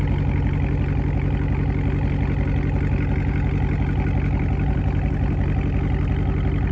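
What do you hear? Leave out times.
2019 Dodge Charger Scat Pack's 392 (6.4-litre) HEMI V8.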